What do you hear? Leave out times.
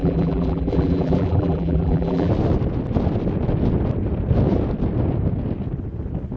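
Wind buffeting the microphone in loud, uneven gusts.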